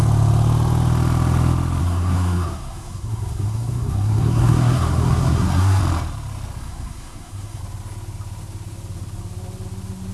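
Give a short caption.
BMW airhead air-cooled flat-twin motorcycle engine pulling away in two bursts.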